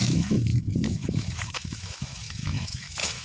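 Low, uneven rumble of wind and handling noise on a phone's microphone, with faint rustling of rice stalks brushing past.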